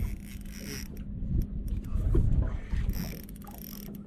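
Spinning reel's drag screaming as a hooked fish pulls line off the spool. It comes in two high-pitched bursts, one at the start and a shorter one about two and a half seconds in, with scattered clicks between.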